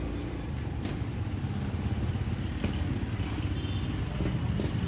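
A motor-vehicle engine running steadily, a continuous low sound, with light street noise and a few faint ticks.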